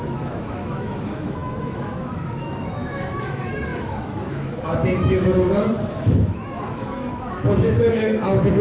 Inside the small airport Târgu Mureș at the check in. The sounds of a crowded hall filled with people standing in a queue and waiting to check in their luggage. In the end an amplified anouncement.
International city scapes - topographic field recordings and social ambiences